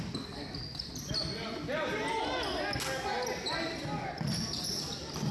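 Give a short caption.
A basketball bouncing on a hardwood gym floor during play, with the hall's echo.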